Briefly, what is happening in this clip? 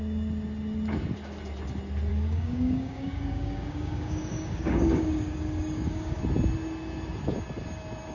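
Garbage trucks' diesel engines and hydraulics running during a dump into a rear loader.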